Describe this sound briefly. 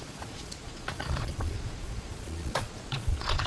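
Light plastic clicks and taps as a small paint cup is capped and fitted into the Crayola Paint Maker's mixing holder.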